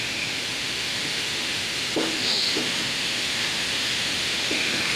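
Steady outdoor background hiss, with one brief sharp sound about halfway through.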